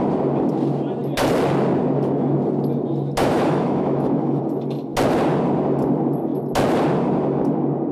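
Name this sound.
pistol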